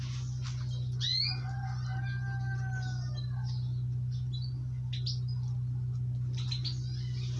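European goldfinches calling with short, high chirps, most of them in the second half. A drawn-out call holds steady for about a second and a half near the start. A steady low hum runs underneath.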